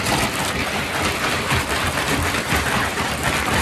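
Ice and rock salt shifting and crunching inside a plastic zip-top bag as it is shaken and squished on a countertop. It makes a steady, gritty rattle and rustle of ice against plastic.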